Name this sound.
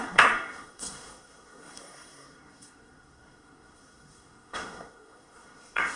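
billiard balls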